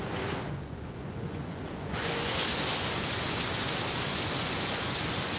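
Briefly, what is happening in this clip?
Heavy rain pouring onto a flooded concrete yard, a steady hiss of drops splashing into standing water.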